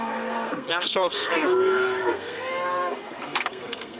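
Cattle mooing: several calls follow one another, two of them longer and held in the middle.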